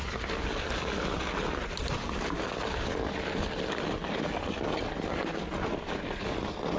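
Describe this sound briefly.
Mountain bike riding along a singletrack trail, its tyres rolling over thin snow and mud, with frequent clicks and knocks from the bike over bumps.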